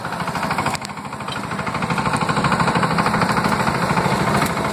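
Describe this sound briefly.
Two-wheel walking tractor (tobata) engine running with a rapid, even firing beat as it drives along.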